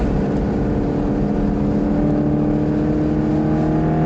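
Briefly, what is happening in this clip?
Chevrolet Corvette C5's 5.7-litre V8 under hard track driving, heard from inside the cabin: the revs climb and fall back again several times as the car accelerates and lifts.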